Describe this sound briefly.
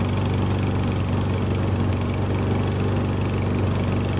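Husqvarna push mower's single-cylinder OHV engine running at a steady speed with no surging or stumbling: it is running normally.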